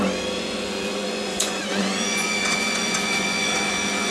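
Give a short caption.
Electric stand mixer running its citrus-press attachment, juicing orange halves: a click.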